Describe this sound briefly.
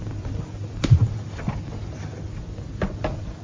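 Footsteps on a tiled floor and a few soft knocks as a laptop is carried over and set down on a low table, over a steady low hum.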